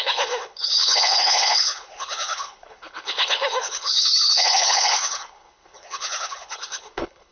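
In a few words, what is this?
goat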